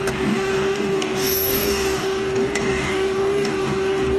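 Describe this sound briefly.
A firefighter breathes hard through a full-face mask.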